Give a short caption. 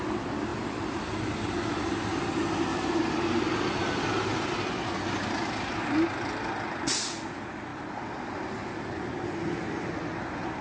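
Steady road traffic on a main road, cars and heavy vehicles including a fire engine running without its siren.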